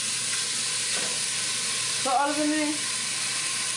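Steady hiss of something sizzling in a pan on the gas stove.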